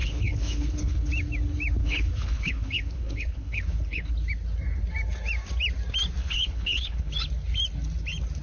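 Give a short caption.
Pekin ducklings peeping.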